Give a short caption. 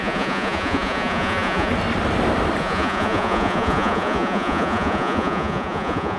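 A GWR High Speed Train's Class 43 diesel power car and coaches rolling past at close range: a steady rumble of engine and wheels on rail, with a low engine hum rising and fading as the power car goes by.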